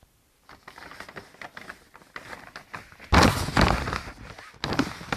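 Plastic courier mailer bag crinkling and rustling as it is handled and opened, with louder crackling bursts about three and a half seconds in and again near the end.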